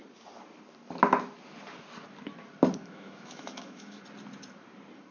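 Plastic glue bottle and small cardboard pieces handled on a tabletop: two short knocks, about one and three seconds in, then faint light clicks.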